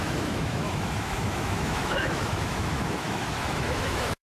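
Sea surf breaking and washing up a sandy beach, with wind rumbling on the microphone; the sound cuts off abruptly near the end.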